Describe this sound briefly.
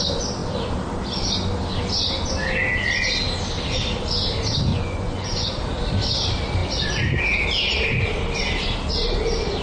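Small birds chirping outdoors.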